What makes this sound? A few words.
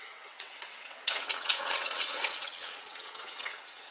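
pouring water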